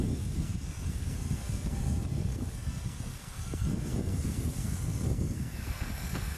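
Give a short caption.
Wind buffeting the camera microphone: an irregular low rumble in gusts, with short lulls.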